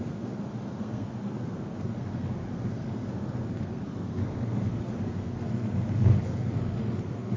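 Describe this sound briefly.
Car driving along a city street, heard from inside the cabin: a steady low rumble of engine and tyre noise.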